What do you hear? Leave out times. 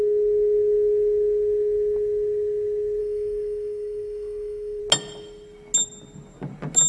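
Metal car parts in a chain-reaction setup.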